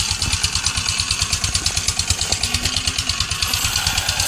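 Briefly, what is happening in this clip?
A small engine running steadily at idle, with an even, rapid low thudding.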